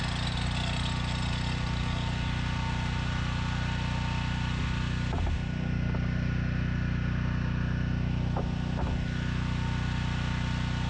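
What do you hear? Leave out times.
A small engine or motor runs at a steady, unchanging speed as a constant drone.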